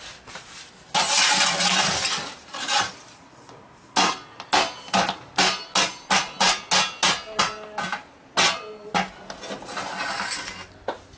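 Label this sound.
oven tools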